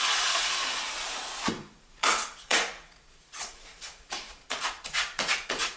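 Drywall knife working thick quick-set joint compound: a long scrape lasting nearly two seconds, two sharp knocks about two and a half seconds in, then a run of short scraping strokes as mud is loaded off a metal mud pan and spread onto drywall.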